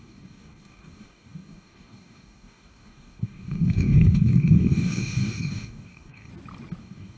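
Scuba regulator breathing underwater: a loud, low bubbling rumble of an exhale lasting about two seconds from about halfway through, with the regulator's whistling hiss of an inhale near its end. A single knock just before the rumble starts.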